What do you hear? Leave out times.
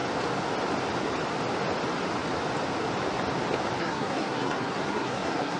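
Steady rain, an even hiss with no distinct drops, thunder or other sounds.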